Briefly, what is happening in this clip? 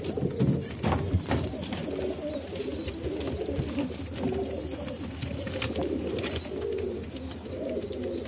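A loft full of domestic pigeons cooing continuously in overlapping low calls, with a thin high chirping repeating over them and occasional short knocks.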